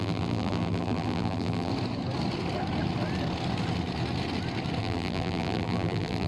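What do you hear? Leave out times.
Modified 4x4 pulling truck's engine under full load.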